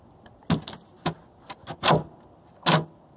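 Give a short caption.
A dog sniffing and pawing at wooden deck boards.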